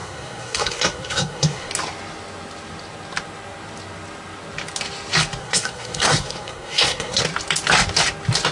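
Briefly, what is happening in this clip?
Foam bead slime squeezed and worked by hand, giving off irregular crackling and popping clicks.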